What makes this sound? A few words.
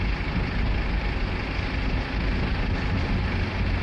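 train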